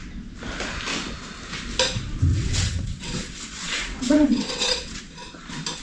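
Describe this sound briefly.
Metal pots and dishes clinking and clattering in a series of sharp knocks.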